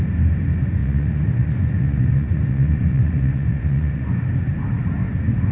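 Distant low rumble of a Falcon 9 rocket climbing after launch, steady and wavering, with no sharp events.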